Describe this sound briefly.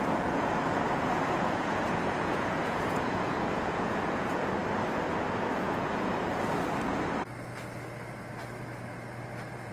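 Cabin noise inside a Taiwan High Speed Rail train running at speed: a loud, steady rush.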